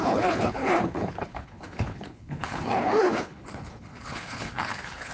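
Zipper on the nylon lining compartment inside a hard-shell suitcase lid being pulled, two rasping pulls with a wavering pitch, the second ending about three seconds in.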